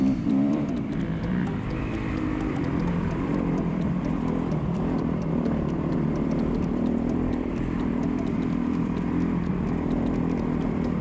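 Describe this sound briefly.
2008 KTM 250 EXC-F's single-cylinder four-stroke engine running under way on a dirt trail, its revs rising and falling with the throttle and gear changes.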